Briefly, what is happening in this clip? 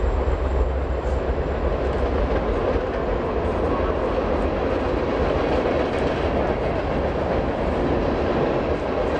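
Norfolk Southern diesel freight train crossing a steel girder bridge.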